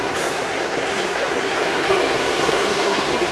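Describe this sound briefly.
Northern Class 158 diesel multiple unit pulling into the platform and standing with its diesel engines running.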